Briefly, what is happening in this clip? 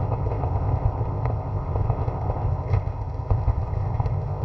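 Steady rumbling noise of a bicycle rolling over pavement, carried through the handlebar mount into a GoPro Hero 4 in its case, with a constant low hum under it and a few small knocks from bumps in the path.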